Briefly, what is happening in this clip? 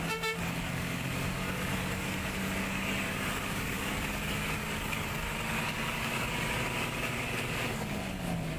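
Engine of the vehicle carrying the camera running steadily on the road, with tyre and road noise.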